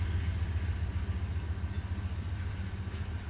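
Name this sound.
diesel locomotive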